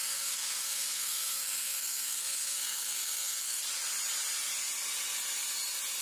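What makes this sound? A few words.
angle grinder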